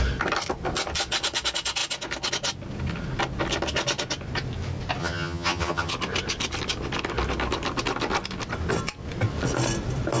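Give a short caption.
Socket ratchet clicking in quick, even runs as intake manifold and throttle body bolts are run down and tightened, mixed with knocks and clatter of the metal tools.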